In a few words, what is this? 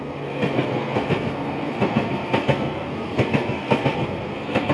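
train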